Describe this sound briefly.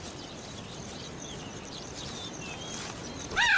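Cheetahs chirping.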